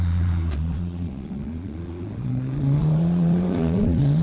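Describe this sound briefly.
Audi TT RS turbocharged five-cylinder engine fitted with an APR carbon-fibre intake.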